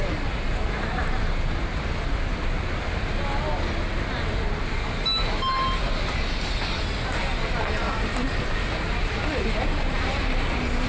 Songjiang Rd., Zhongshan Dist. - soundwalk
from Minquan E. Rd. to Minsheng E. Rd., Traffic Sound, Various shops voices, Construction site sounds, Binaural recordings, Zoom H4n + Soundman OKM II